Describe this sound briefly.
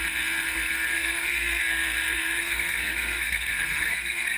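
Off-road racing buggy's engine running hard on a dirt course, heard onboard. Its pitch rises and falls again and again with throttle and gear changes, over a steady loud rush of noise.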